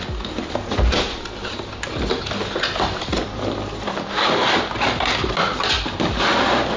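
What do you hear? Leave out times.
Plastic packaging and a cardboard box being handled and opened by hand.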